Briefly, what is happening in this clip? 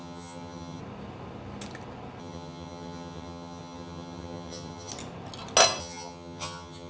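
Metal fork and knife clinking and scraping against a dinner plate while eating.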